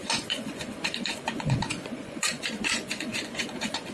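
Screwdriver tightening a screw into a comb hinge's counter plate on an aluminium window profile: irregular small sharp clicks and taps of the tool and screw against the metal, a few a second.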